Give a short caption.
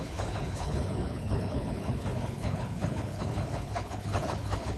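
Steel wire mesh welding and wire-feeding machinery running: a dense, continuous metallic clatter of rapid clicks and knocks over a steady low hum.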